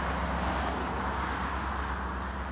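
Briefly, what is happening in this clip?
Road traffic passing close by, several cars and trucks each swelling and fading as they go by, over a steady low rumble from an approaching freight train's diesel locomotives.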